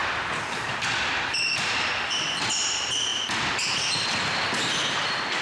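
Basketball game sounds: the ball bouncing on the court with repeated thuds and sneakers squeaking in short high chirps, over a steady background din.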